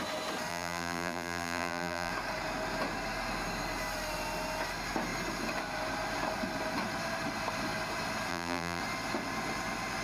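Hakki Pilke Expert 37 firewood processor running off a tractor's power take-off: a steady mechanical hum of the tractor engine and the machine's drive, with a few light knocks of wood being handled.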